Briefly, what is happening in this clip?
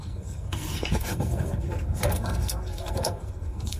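Small clicks and rattles of a brake hose clamp being handled and closed onto a car's flexible rear brake hose.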